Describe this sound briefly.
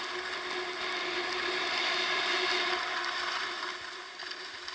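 Sliding down a groomed ski run: edges hissing and scraping over packed snow, with wind rushing on the microphone. The noise swells and fades through the turns.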